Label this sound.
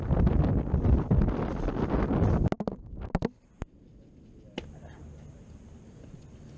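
wind noise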